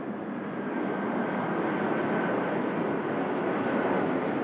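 Four CFM56 turbofan engines of an Airbus A340-300 airliner at approach power, passing low overhead on final approach with gear down: a steady rushing jet noise that grows louder about a second in, with a faint high whine.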